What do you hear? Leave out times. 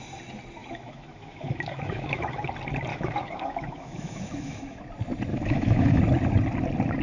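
A scuba diver breathing through a regulator underwater.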